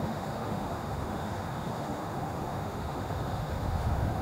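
Distant low rumble of a Boeing 747-8F's four GEnx jet engines at taxi thrust, growing louder near the end. Above it is a rapid, regular high-pitched chirping.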